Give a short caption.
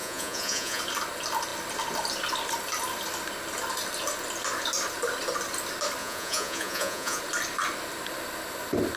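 A drink poured from a carton into a small glass.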